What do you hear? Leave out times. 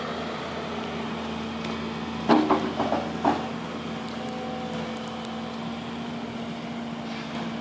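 Volvo EC160BLC excavator's diesel engine running steadily, with scattered knocks and clanks from its clearing bucket working brush and mud.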